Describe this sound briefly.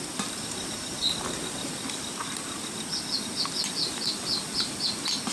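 Steady high-pitched insect trilling.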